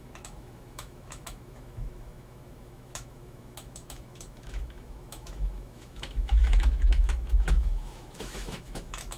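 Typing on a computer keyboard: scattered, irregular key clicks. A low rumble of bumps comes about six seconds in, and a brief two-note tone sounds near the end.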